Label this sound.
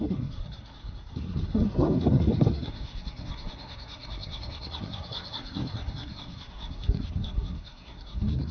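wind, model airplane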